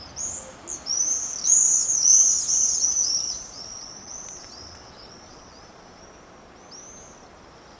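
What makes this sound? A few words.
bird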